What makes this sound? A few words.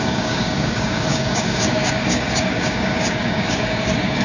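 scalp scratching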